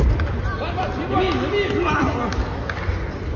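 Men shouting over an amateur boxing bout, calls from ringside in a large, sparse hall, with a few dull thuds from the ring, the loudest near the end.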